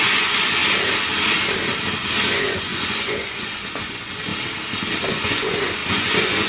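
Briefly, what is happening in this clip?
Ground fountain firework spraying sparks with a dense crackling hiss.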